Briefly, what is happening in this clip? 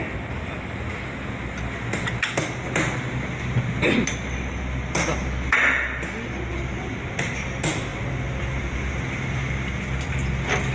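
Scattered metallic clinks and knocks of tools, a filler cap and a metal can against a forklift's steel floor plate and transmission fill hole, over a low steady hum.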